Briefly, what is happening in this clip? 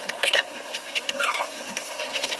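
Onion and spice paste sizzling in a non-stick cooking pot as it is fried down and stirred with a spatula, with short squeaks and scraping clicks from the spatula on the pan.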